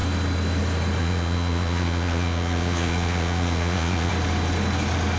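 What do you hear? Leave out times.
Tractor engine running steadily while it pulls an International small square baler through a windrow of grass hay.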